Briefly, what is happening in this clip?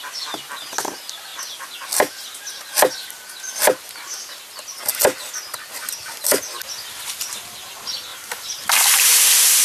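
Knife chopping on a wooden board.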